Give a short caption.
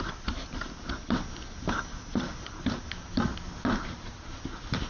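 Putty knife tooling glazing putty along a window sash's muntins: a string of irregular light clicks and scrapes.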